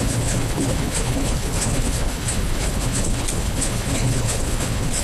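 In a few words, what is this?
pen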